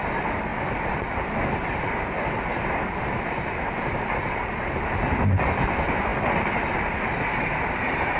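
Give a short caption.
Express passenger train rushing past at speed behind a WAP-5 electric locomotive, with a steady rumble and rattle of coach wheels on the rails.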